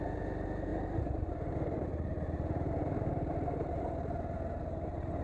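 Motorcycle engine running steadily while the bike rides along at an even speed.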